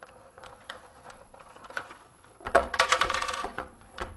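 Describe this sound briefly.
Plastic housing of a robot vacuum cleaner being handled and turned over on a tabletop: scattered clicks and knocks.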